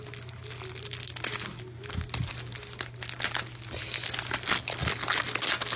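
Foil wrapper of a trading card pack crinkling and tearing as it is ripped open by hand, in irregular crackles that grow louder and denser in the second half.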